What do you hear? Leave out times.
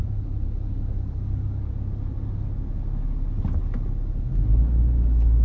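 Low, steady rumble of a car being driven slowly, heard from the car carrying the camera.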